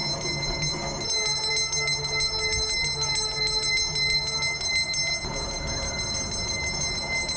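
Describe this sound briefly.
Brass temple bell rung rapidly and without a break: a fast, even run of strikes over a steady ring.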